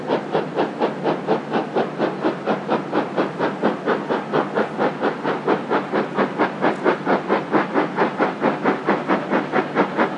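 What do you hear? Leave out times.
B1 class 4-6-0 steam locomotive's two-cylinder exhaust beating in a steady, rapid, even rhythm as it works a train of five Mk1 carriages, growing gradually louder as it approaches.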